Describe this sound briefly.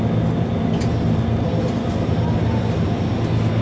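Water running and splashing in live-seafood holding tanks.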